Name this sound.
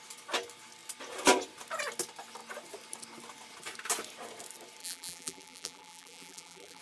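heat gun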